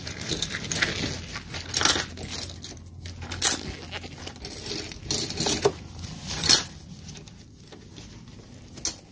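Crinkling plastic being handled, in irregular crackles with scattered sharp clicks and taps, the loudest about three and a half, six and a half and nine seconds in.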